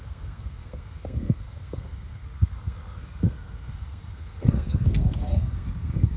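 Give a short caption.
Low rumbling and bumping of a handheld phone's microphone being moved about.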